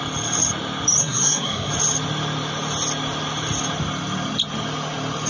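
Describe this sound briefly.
Small electric lathe running steadily while a metal blade scrapes against the spinning lacquered wooden leg, giving short high squeaks at irregular intervals.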